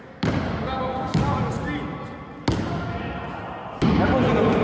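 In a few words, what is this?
censor bleep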